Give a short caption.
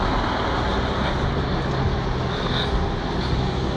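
Steady road-traffic noise from a jam of stationary trolleybuses and cars, with a continuous low rumble.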